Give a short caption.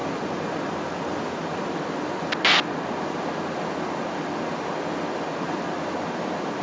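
Steady rushing of airflow and engine noise inside a Boeing KC-135R tanker in flight, even and unchanging.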